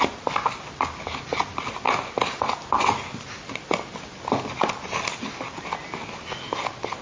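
Slime being mixed by hand: a quiet run of irregular sticky clicks and squelches, busiest in the middle.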